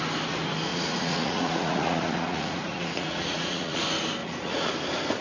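Steady background noise with a faint low hum, unchanging throughout.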